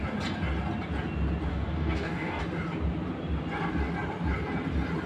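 Garlic sautéing in olive oil in a wok on a gas burner, over a steady low rumble, with a few sharp clinks of the steel ladle against the pan, the sharpest near the end.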